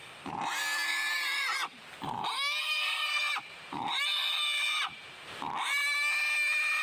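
Captured wild boar squealing in distress while held and tied down: a string of loud, long squeals of about a second each, one after another with short breaks between.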